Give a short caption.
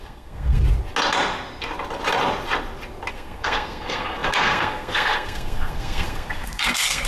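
Steel tubing and clamps clanking and knocking on a steel welding table as the tube is set up and clamped.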